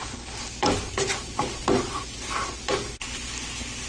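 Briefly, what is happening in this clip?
A wooden spoon scraping and knocking against a frying pan while stirring scrambled eggs that are sizzling in butter: a quick, irregular run of scrapes.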